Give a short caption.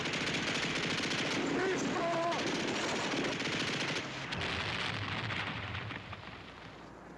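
A motor vehicle's engine running.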